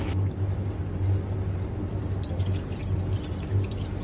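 Tap water spraying into a stainless steel bowl of rinsed butterfly pea flowers, cutting off sharply just after the start. Then water drips and trickles, and near the end the rinse water is poured out of the bowl into a steel sink, over a steady low hum.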